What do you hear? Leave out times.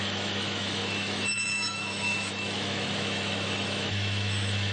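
Woodworking machine motors running with a steady hum: a drill press.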